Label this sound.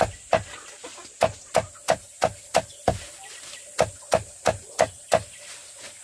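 machete chopping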